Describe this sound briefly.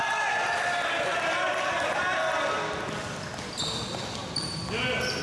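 Basketball being played in a large, echoing indoor hall: the ball bouncing on the court, a couple of short, high sneaker squeaks, and players' voices and calls throughout.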